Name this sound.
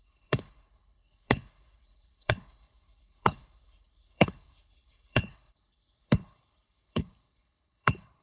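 hatchet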